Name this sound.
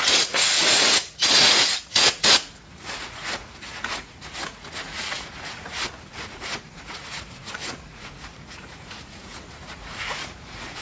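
spray can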